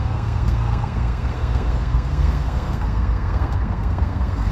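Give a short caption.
Steady road traffic noise, with a few faint clicks.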